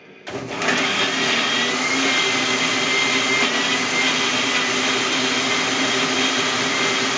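Countertop jug blender switched on under a load of crumpets and orange pieces: the motor starts abruptly a little under half a second in and runs loud and steady with a high whine, then begins to wind down right at the end.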